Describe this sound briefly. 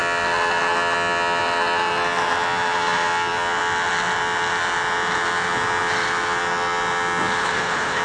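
Electric hair trimmer running with a steady buzzing hum, its blade cutting lines of a hair-tattoo design close to the scalp.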